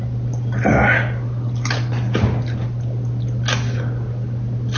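A few light clicks and taps of a knife and pieces of a tortilla chip on a plate, with one louder short noise about a second in, over a steady low hum.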